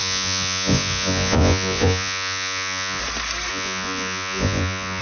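Sliced onions sizzling in a small frying pan as honey is poured over them, a steady hiss. Two sharp knocks come about half a second apart, between one and two seconds in.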